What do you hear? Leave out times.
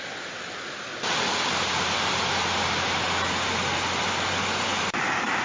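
Water pouring over a small concrete spillway of a pond.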